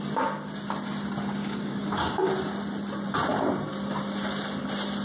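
Plastic-wrapped stainless-steel pans and lids being handled in a cardboard box: plastic rustling with three louder knocks, shortly after the start, about two seconds in and about three and a half seconds in, over a steady low hum.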